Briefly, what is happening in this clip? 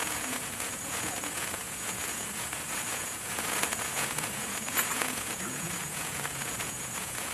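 Long gold sparkler burning, a steady fizzing hiss with many small crackles.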